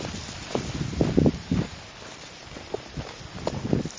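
Footsteps on a dirt trail, a series of soft thuds that grow fainter as the walker moves away, over a faint steady outdoor hiss.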